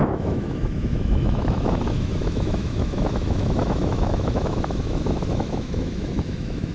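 Wind buffeting the microphone of a mountain bike's handlebar-mounted camera at riding speed on asphalt: a loud, steady low rumble with light rattles scattered through it.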